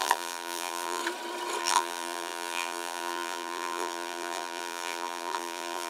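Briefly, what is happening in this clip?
Food-preparation handling sounds while making gimbap: scattered light taps and knocks of gloved hands, ingredients and containers on the counter, over a steady electrical hum.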